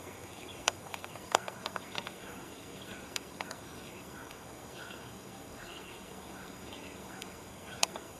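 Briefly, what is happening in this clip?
Songbirds chirping and singing from the lakeshore, with a few sharp knocks and a faint low hum underneath.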